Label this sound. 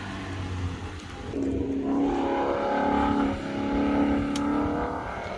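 car engine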